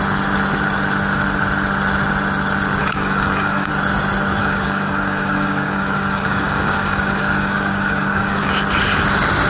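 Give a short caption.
Magni M16 autogyro in cruise flight: its engine and pusher propeller drone steadily under a rush of air noise.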